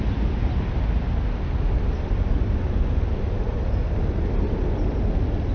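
Steady low outdoor rumble with a light hiss and no distinct events, with a couple of faint clicks near the end.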